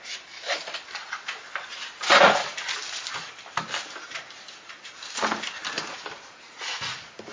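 Handling of plastic bird-feeder parts and foam packing: scattered light clicks and rustles, with one louder brief crunch about two seconds in.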